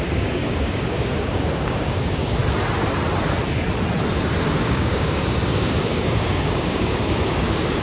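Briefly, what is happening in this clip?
Fast-flowing mountain stream rushing steadily.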